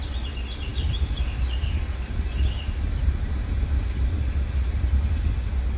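Small birds chirping in quick runs during the first half, over a steady low rumble.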